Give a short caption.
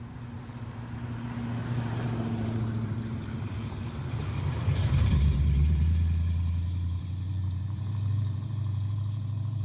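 Show cars driving out one after another with their engines running.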